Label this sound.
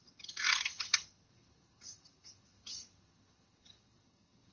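paper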